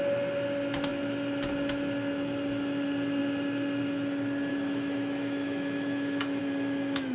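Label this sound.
shop vac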